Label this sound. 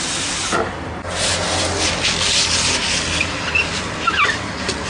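water sprayer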